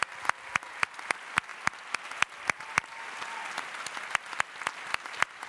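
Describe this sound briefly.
Audience applause breaking out at once.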